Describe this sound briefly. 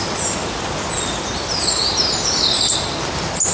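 Small songbirds singing and calling, many overlapping high chirps and trills.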